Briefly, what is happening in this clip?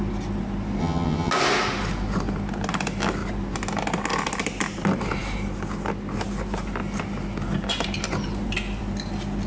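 Scattered clicks, taps and scrapes of a small screwdriver and hands working on the plastic door trim around the power window switch.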